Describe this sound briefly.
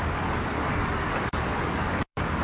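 Steady outdoor background rumble and hiss, like a running vehicle or street traffic, with no speech.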